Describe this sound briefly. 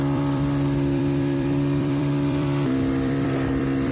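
Small motorboat's engine running steadily at speed, a loud drone whose pitch steps up or down slightly a few times, over the hiss of water rushing past the hull.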